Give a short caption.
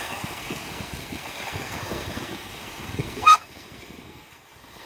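Small waves washing onto a sandy shore, swelling and fading, with wind buffeting the microphone.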